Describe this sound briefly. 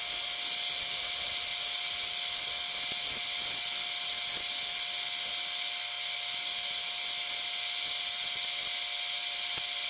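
Lathe spinning acrylic pen blanks while a turning tool cuts them round: a steady high hiss of shaving plastic over a constant motor whine.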